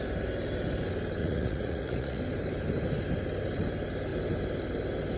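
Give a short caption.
Honda NC750X DCT motorcycle's parallel-twin engine running at low road speed, with road and wind rumble.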